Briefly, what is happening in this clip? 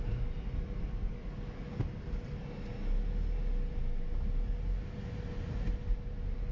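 A 2010 Mazda 6's 2.5-litre four-cylinder petrol engine running and road rumble heard from inside the cabin as the car drives slowly.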